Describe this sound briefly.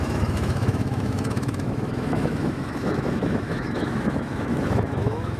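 Small gasoline engine of a go-kart-style ride car running steadily as the car drives along the track.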